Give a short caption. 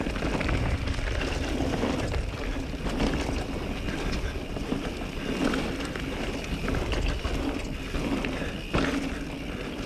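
YT Capra full-suspension mountain bike descending a dirt trail at speed: knobby tyres rumbling steadily over packed dirt and leaves, with sharp knocks from the bike over bumps now and then and wind buffeting the camera microphone.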